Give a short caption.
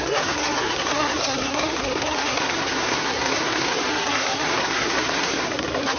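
Harsh noise wall: a loud, dense, unchanging wall of distorted static noise, with a steady low rumble beneath and only slight shifts in its grainy texture.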